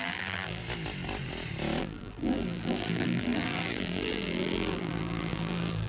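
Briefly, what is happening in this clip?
RXF 150 pit bike engine revving hard.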